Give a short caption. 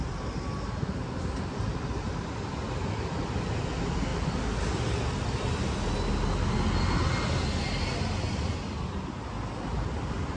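Diesel city buses and cars passing on a busy street, a steady mix of engine rumble and tyre noise.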